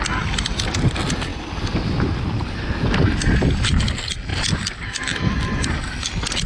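Mountain bike riding down a rough forest singletrack: tyres rumbling over dirt, leaves and rocks with frequent sharp clicks and rattles from the bike, and wind rumble on the microphone.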